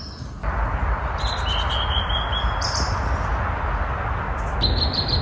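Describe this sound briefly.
Wild birds singing.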